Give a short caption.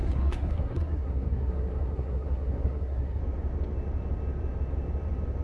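Stationary Amtrak passenger train idling at the platform.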